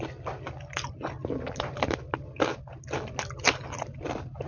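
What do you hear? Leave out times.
A person chewing a mouthful of food with the mouth closed, close to the microphone.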